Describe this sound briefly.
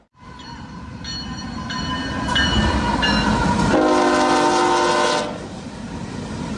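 Diesel locomotive horns sounding over the rumble of passing freight trains, in several clips cut together.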